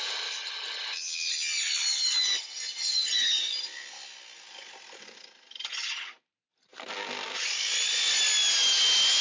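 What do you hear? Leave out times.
Handheld power tool cutting lengthwise through PVC pipe, its motor whine wavering up and down as the blade bites, in several long passes with short breaks.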